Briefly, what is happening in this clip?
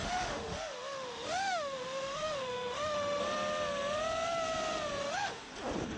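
EchoQuad 230 FPV racing quadcopter's brushless motors and propellers whining, the pitch rising and falling continuously with the throttle.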